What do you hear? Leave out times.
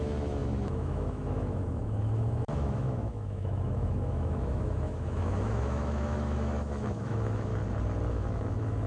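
Airboat engine and propeller running loud at speed, the pitch rising and falling several times with the throttle.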